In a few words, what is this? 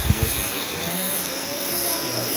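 insects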